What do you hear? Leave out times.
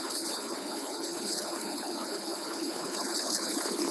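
DC TIG welding arc running steadily at about 70 amps: an even hiss and hum while filler wire is fed into the puddle.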